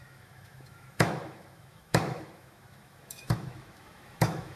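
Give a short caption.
Cleaver chopping roast goose on a wooden chopping board.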